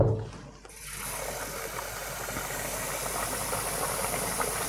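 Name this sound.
water tap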